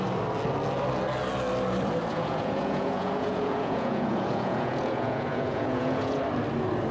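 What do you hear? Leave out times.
A field of Super Late Model stock cars racing on a short oval track. Several V8 engines run at once, each rising in pitch as the cars accelerate and falling as they lift for the turns, over and over.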